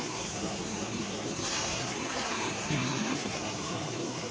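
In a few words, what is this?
forging press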